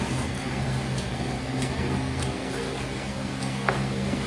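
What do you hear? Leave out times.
Steady hum of a room fan's motor, with a few faint clicks and rustles from small plastic toy parts being handled.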